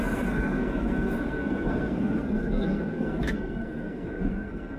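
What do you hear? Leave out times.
New York City subway train rumbling along the rails with a steady high-pitched whine, the rumble slowly fading away.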